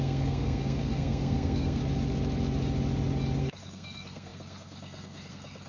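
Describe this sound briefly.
Steady drone of a small Robinson helicopter's engine and rotors heard from inside the cabin in low flight.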